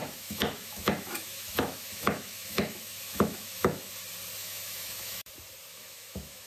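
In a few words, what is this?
knife chopping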